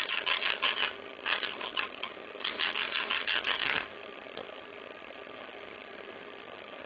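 Sharp-edged file rasping back and forth across the thin glass cone tip of a tube to cut the tip off, in quick strokes of about five a second, in three runs that stop just under four seconds in. A single click near the end.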